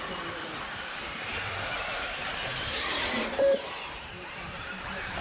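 Radio-controlled cars racing around a track: a steady whirring haze, with a whine that rises and falls about two and a half seconds in. One short, loud beep sounds a little before three and a half seconds in.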